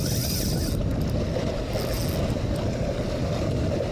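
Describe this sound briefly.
Spinning reel being cranked steadily to bring in a hooked fish, its gears whirring and clicking, over a steady low rumble of wind and water.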